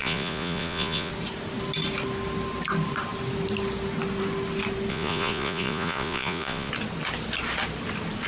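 A person eating at the table: quiet chewing, with scattered light clicks of chopsticks and a wooden spoon against a glass bowl.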